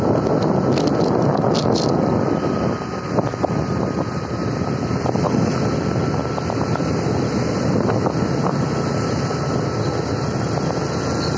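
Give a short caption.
Steady wind rushing over the microphone with engine and road noise from a moving vehicle, a loud even rumble with a thin steady whine underneath.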